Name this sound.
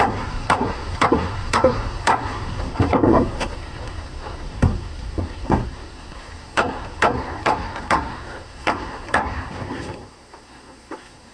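hammer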